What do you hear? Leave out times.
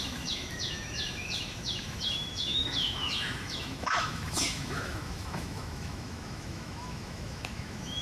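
Bird calls.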